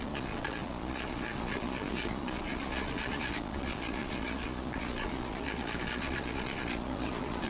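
Plastic palette knife mixing heavy-body acrylic paint with glazing medium on a craft mat: faint, quick, irregular scrapes and taps of the blade stirring and smearing the wet paint.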